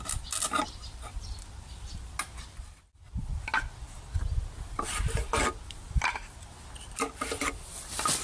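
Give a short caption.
Wooden slats being handled and fitted on a wooden jig: irregular light wooden knocks, clatter and scraping or rubbing.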